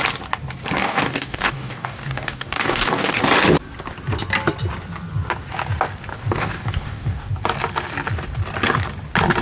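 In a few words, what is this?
plastic packet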